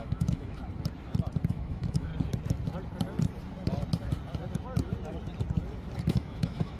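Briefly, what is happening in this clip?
Footballs being kicked and passed by several players on grass, a dense run of irregular, overlapping thuds.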